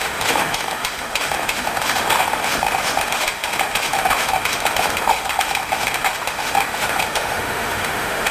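Hand ratchet clicking in quick, uneven runs as it is swung back and forth to back out the bolt holding the trim tab on an OMC Cobra sterndrive lower unit. The clicking stops shortly before the end.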